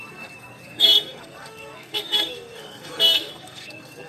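Busy market street with crowd chatter, cut by three short, loud vehicle horn toots about a second apart.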